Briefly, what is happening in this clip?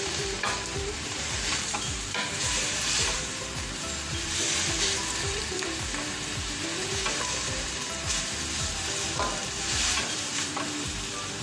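Kale and bell pepper strips sizzling in a hot wok while a wooden spatula stirs and tosses them, with repeated scrapes and knocks of the spatula against the pan.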